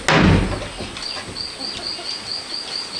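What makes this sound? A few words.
hammer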